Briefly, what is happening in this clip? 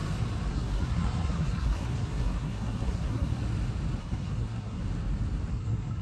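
Car driving on a road.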